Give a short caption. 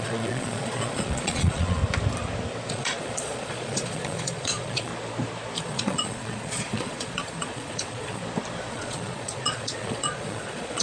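Metal spoons and a fork clinking and scraping against a ceramic soup bowl and plate during eating, in many short, irregular clicks over a steady low hum.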